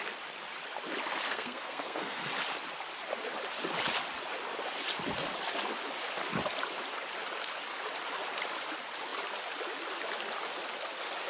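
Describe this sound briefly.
Shallow stream rushing and rippling over stones, a steady even wash of water.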